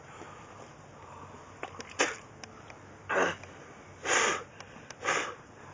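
A young man hacking and forcing out breath, his throat irritated by a swallowed spoonful of ground cinnamon. There is one short burst, then three harsh ones about a second apart.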